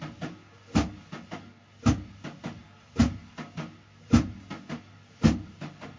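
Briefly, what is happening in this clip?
Snare drum played with wire brushes.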